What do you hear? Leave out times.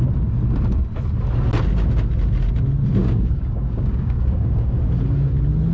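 Ford FG Falcon's naturally aspirated engine heard from inside the cabin, revving up and down repeatedly as the car is slid around a wet skid pan, with a few short sharp noises along the way.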